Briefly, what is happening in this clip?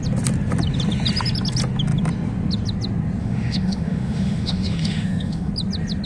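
Domestic chicken chicks peeping: runs of short, high-pitched chirps in quick succession, over a steady low hum and a few sharp clicks.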